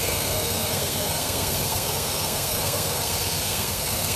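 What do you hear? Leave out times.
CNC milling machine cutting an aluminium plate under flood coolant: a steady hiss of coolant spray.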